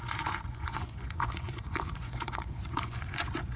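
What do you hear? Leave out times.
A three-week-old Black Angus calf crunching and chewing pellets of calf starter feed from a bucket, with many small sharp crunches.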